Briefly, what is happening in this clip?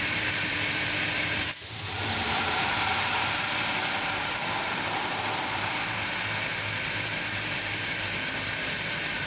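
Square-tube roll forming mill running: a loud, steady machine noise from the motors and forming roll stands.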